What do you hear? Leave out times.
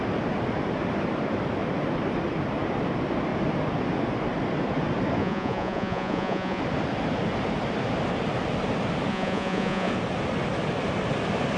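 Dettifoss waterfall's huge volume of falling and churning water making a loud, steady, unbroken rush.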